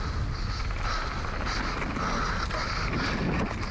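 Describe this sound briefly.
Wind buffeting the onboard camera microphone of a mountain bike descending at speed, over steady tyre noise on a dirt trail, with frequent short clatters and knocks from the bike over rough ground.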